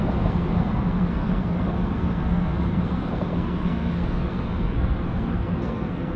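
Jet noise from a Bombardier CRJ-900 regional jet's two rear-mounted GE CF34 turbofans at takeoff thrust as it climbs away: a steady rushing roar with a low hum, easing slightly near the end.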